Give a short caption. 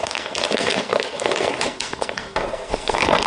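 Plastic packaging crinkling and rustling as it is handled, with many small clicks.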